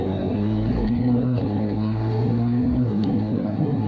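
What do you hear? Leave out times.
Husqvarna Norden 901's 889 cc parallel-twin engine pulling hard as the bike accelerates on the road, its pitch shifting in steps.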